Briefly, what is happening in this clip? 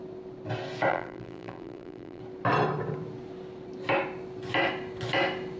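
Hitohira VG-10 Damascus petty knife cutting an onion on a wooden cutting board. A few separate cuts come first.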